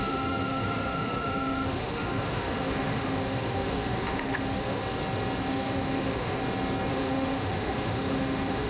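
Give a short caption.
Steady, loud hum and air rush of industrial machinery running under power, with a low tone that wavers on and off.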